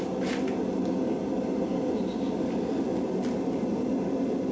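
Gas forge burners running with a steady, even rushing noise, with a few faint light clicks.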